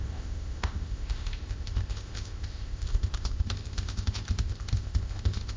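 Computer keyboard typing: a single keystroke about half a second in, then a quick run of keystrokes from about halfway, over a steady low hum.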